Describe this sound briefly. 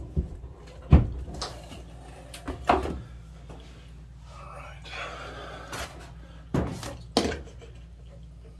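Knocks and clunks of hands working on a Maytag dryer's control console while its timer is replaced.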